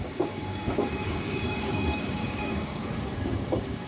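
Trenitalia Jazz regional train rolling along the platform, its wheels squealing with several steady high-pitched tones over a low rumble, and a few sharp clunks about half a second, one second and near the end.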